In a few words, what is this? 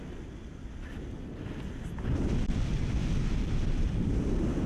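wind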